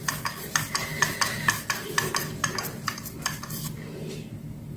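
Wooden rolling pin rolling out a cauliflower-stuffed paratha on a wooden board. It makes a faint run of quick clicks, about four a second, that stops about four seconds in.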